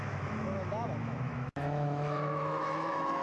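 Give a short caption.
Cars lapping a race circuit, their engines revving up and down in pitch through the corners with some tyre squeal.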